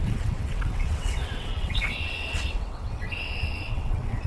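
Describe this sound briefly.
Park ambience.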